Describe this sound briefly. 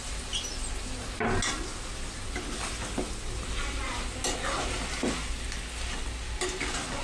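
A steel spoon stirring chicken masala in a pressure cooker, knocking against the pot several times.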